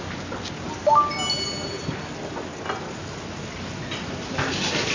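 Metal cookware clanking during washing up: a sharp knock about a second in, followed by bright ringing tones, with a few lighter clinks. A rushing hiss builds near the end.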